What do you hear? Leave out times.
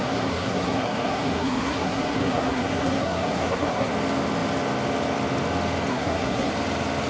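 John Deere 2038R compact tractor's three-cylinder diesel running steadily under load, driving a Rhino TS10 flex-wing rotary cutter through tall grass; a continuous engine drone with the mower's spinning blades, the pitch shifting slightly a few times as the load changes.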